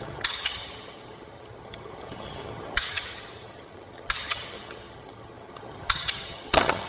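Sharp clicks and knocks, mostly in close pairs, every second or two. The last, near the end, is the loudest.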